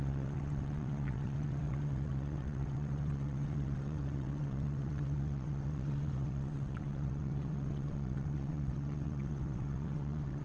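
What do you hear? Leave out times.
Boat motor running steadily with a low, even hum, over the rush of water along the hull.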